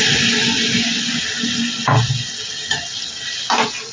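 Hot water pouring from a jug into a metal pan of okra and potato curry, a hissing splash that dies away over the first couple of seconds. Then come three clanks of utensils against the pan, the first the loudest, about two seconds in.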